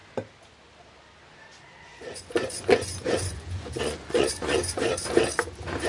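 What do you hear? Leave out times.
Coconut being grated by hand on a traditional bladed scraper.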